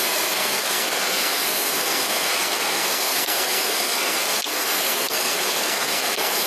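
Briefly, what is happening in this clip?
Chicken-heart skewers sizzling on a small electric grill, a steady even hiss.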